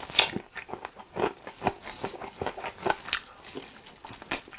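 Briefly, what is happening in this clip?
Close-up chewing and wet mouth clicks from eating sauce-glazed fried chicken drumsticks, with the crinkle of a plastic food glove handling the sticky pieces.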